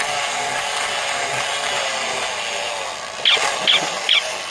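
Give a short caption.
Mechanical walking toy puppy: its small motor and gears whir steadily.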